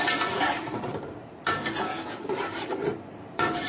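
Slotted metal spoon stirring thick curry masala in a metal pot, knocking and scraping along the pot's sides and bottom: three strokes about two seconds apart, each fading into a rubbing scrape. The masala is being fried down (bhunai) for a fish salan.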